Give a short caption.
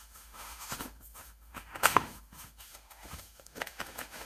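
Cardboard product packaging being opened and handled.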